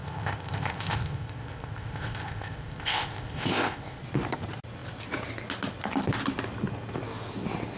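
Scattered soft clicks, taps and rustles from a plastic snack canister being handled, with the busiest stretches about three seconds in and again around six seconds, over a steady low hum.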